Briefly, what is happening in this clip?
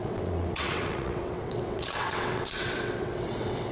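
Metal clicks and clacks of an unloaded M4/M16 rifle's action being worked during immediate action: the charging handle pulled back and released and the bolt going forward.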